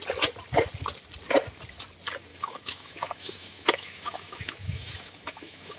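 A carabao hauling a wooden sled cart through a wet harvested rice field: a string of irregular short knocks, creaks and squelches from the cart and the animal's steps, with wind hiss in the middle.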